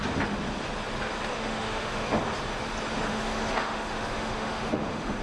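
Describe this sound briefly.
Heavy diesel engine running steadily, with a constant low hum and a few faint knocks.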